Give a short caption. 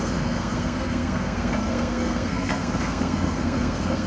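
Kobelco SK200 excavator's diesel engine running steadily under hydraulic load while it digs and loads limestone, with a few knocks of rock.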